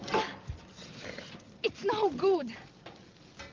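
A man's voice shouting a few short calls that fall in pitch, about one and a half to two and a half seconds in, over rustling.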